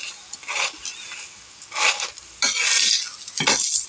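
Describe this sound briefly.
Steel spatula scraping and tapping against a tawa in a string of irregular strokes, pressing a paratha that is frying in oil, over a faint sizzle.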